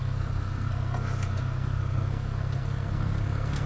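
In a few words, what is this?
vehicle engine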